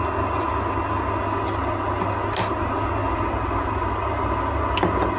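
Steady machine hum and hiss, with a sharp wooden click about two seconds in and a fainter one near the end as the cut wooden piece and its waste frame are handled.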